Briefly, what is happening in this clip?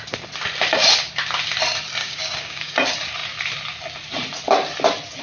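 Metal spoon stirring and scraping whole spices, dals and rice in a metal kadai, with repeated irregular scrapes and clinks over a light sizzle of the hot oil they are roasting in.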